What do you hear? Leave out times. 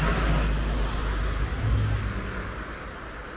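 Motor traffic passing on a town street.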